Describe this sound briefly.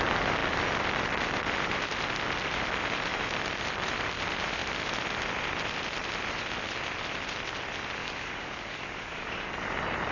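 Steady rush of wind and road noise from riding a Honda Titan 125 motorcycle at speed.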